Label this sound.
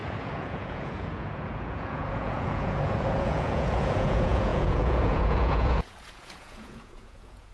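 road traffic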